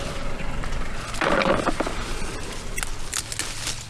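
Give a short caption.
Hot cherry pepper plants rustling as peppers are snapped off their stems by hand: scattered sharp snaps and leaf rustles.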